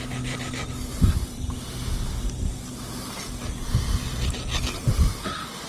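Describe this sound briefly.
Fillet knife scraping and slicing along a flounder's bones on a wooden cutting board, with irregular bumps and handling noise.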